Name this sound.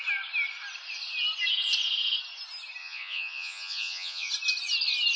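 birds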